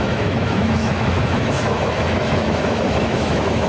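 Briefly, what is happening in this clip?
A Union Pacific freight train's covered hopper cars rolling past close by, with a steady, even rumble of steel wheels on the rails.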